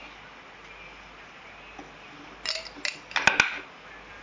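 A metal fork clinking and scraping against a small glass jar. After a quiet start, a quick cluster of sharp clinks comes about two and a half to three and a half seconds in, the last ones ringing briefly.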